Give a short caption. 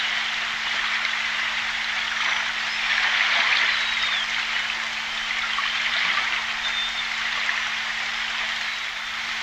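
Southern Resident killer whales (J pod) calling underwater on a hydrophone.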